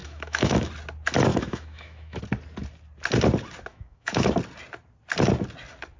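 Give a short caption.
Stihl MS250 two-stroke chainsaw being pull-started: many rapid yanks of the recoil starter cord in two runs.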